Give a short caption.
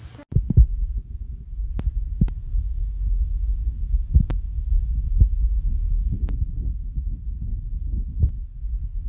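Muffled low rumble with scattered knocks and jolts from a moving golf cart on a paved cart path.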